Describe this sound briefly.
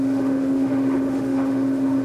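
Washing machine on its spin cycle: a steady motor hum with a constant mid-pitched tone and a few faint ticks.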